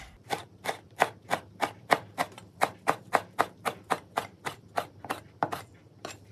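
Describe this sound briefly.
Knife chopping rolled perilla leaves into thin strips on a plastic cutting board.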